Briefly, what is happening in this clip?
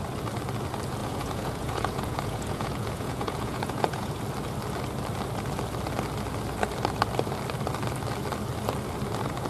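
Light rain pattering in many small scattered drops over a low steady drone from the approaching tugboat's engine.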